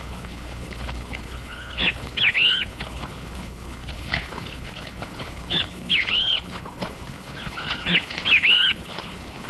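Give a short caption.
Birds calling outdoors.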